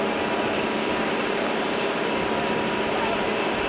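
Steady aircraft engine drone, a constant dense noise with several unchanging whining tones in it, with indistinct voices mixed in.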